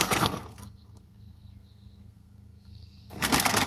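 Plastic bag of grated cheese crinkling and rustling as a hand reaches into it for cheese, in the first second and again near the end. A faint low steady hum lies under the quiet stretch between.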